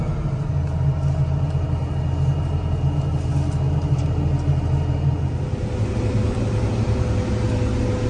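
John Deere 9760 combine running steadily, heard from inside the cab. About five and a half seconds in, the hum changes and a steady higher whine comes in as the combine moves into standing corn.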